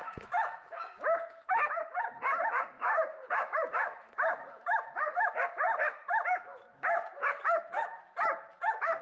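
Hunting hounds barking at wild boar, a rapid, unbroken run of barks several times a second. This is dogs baying boar, holding them at bay during training.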